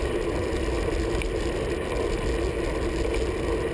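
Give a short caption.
Steady rush of wind and road noise on a camera mounted to the handlebars of a road bike riding at speed, with a few faint clicks scattered through.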